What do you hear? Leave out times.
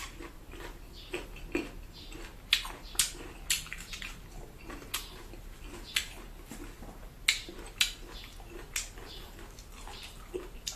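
A person chewing crisp green mango close to the microphone: irregular crunches and wet mouth clicks.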